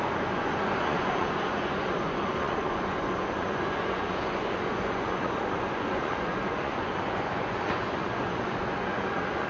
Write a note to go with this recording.
The sounds of landings and take offs on runway 12R at Minneapolis/St Paul international airport from the Terminal 1 parking ramp. The sounds of the airport ramp and car traffic leaving the terminal can also be heard. Recorded using Zoom H5